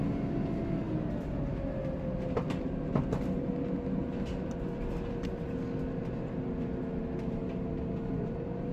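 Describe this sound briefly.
Scania L94UB single-decker bus heard from inside the saloon while under way: the rear engine's low rumble with a whine from the driveline that rises and falls in pitch as the bus speeds up and slows.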